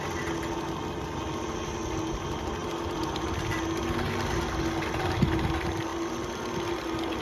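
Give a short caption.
Armortek 1:6 scale all-metal Jagdtiger model tank running as it drives over tarmac: a steady engine-like drone with a constant hum and the fine rattle of its metal tracks.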